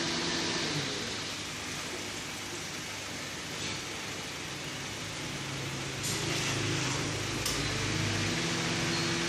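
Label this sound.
machine hum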